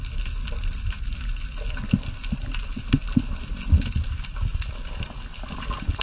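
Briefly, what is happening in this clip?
Underwater ambience picked up by a diving camera.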